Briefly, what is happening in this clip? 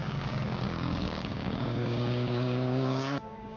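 Rally cars at full throttle on a tarmac stage, several in turn, their engines revving up through the gears with the pitch dropping sharply at each upshift.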